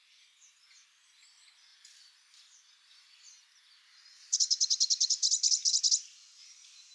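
European greenfinch nestlings begging at the nest: two runs of rapid, high chirps, about ten a second, each lasting about two seconds. The first run starts about halfway in.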